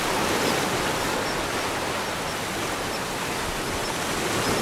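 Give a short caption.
Ocean water washing at a pier, from a stock ambience recording.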